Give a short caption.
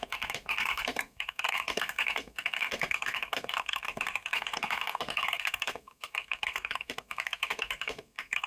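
Fast, continuous typing on a KBD67 Lite R3 mechanical keyboard with lubed NK Cream linear switches and lubed Durock screw-in stabilizers, broken by a few brief pauses. The case is modded with case foam and two layers of tape, which gives it a super thocky sound.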